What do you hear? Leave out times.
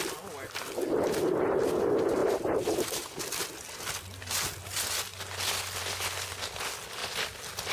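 Loud, irregular rubbing and buffeting on a handheld camera's microphone as its holder walks.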